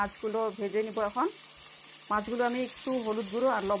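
Silver carp steaks frying in hot mustard oil in a wok: a sizzle that starts suddenly as the first steak goes into the oil and then carries on steadily. A woman's voice talks over it, louder than the sizzle.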